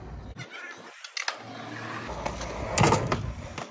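Skateboard wheels rolling on smooth concrete with a steady rumble, broken by a few sharp clacks of the board popping and landing, the loudest about three seconds in.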